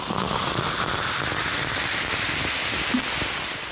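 Cola fizzing in a glass with ice: a steady hiss of popping bubbles, dotted with tiny crackles, beginning to fade near the end.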